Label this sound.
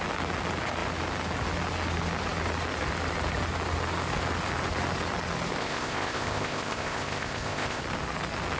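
rain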